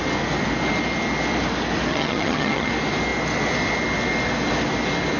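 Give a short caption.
Rice husk-fired steam boiler plant running.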